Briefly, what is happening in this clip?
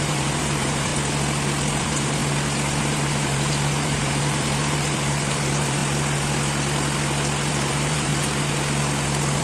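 A steady low machine hum with a hiss over it, from a small motor running without change.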